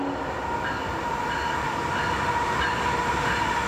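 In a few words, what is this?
train horn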